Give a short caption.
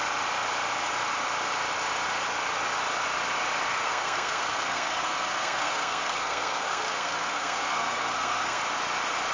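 Jiangdong PowerWise 3500 generator's small single-cylinder engine running steadily, now keeping going after its carburetor was replaced.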